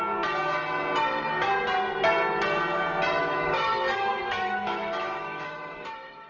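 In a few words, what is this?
bell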